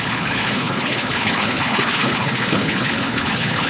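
Several small gasoline go-kart engines idling together, a steady unbroken running sound.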